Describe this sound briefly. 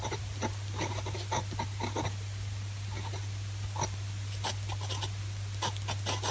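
Glass dip pen scratching and ticking on grid paper in short, irregular strokes as cursive words are written, over a steady low hum.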